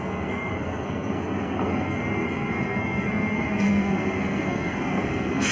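Old electric multiple unit (EMU) local train approaching and running into the station, its rumble growing steadily louder. A short hiss comes near the end.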